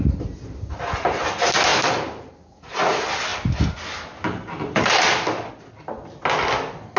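Carrom being played on a wooden board: several knocks, each followed by a second-long sliding rasp, a second or two apart.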